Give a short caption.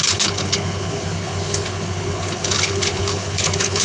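Enamelled copper magnet wire being pulled through and wrapped around a toroidal transformer core by hand while rewinding its primary winding. The wire rustles, scrapes and clicks against the coil in irregular clusters, over a steady low hum.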